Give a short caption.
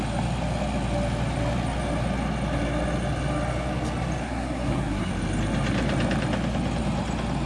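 Heavy construction machine's diesel engine running steadily and loudly, with a constant low hum.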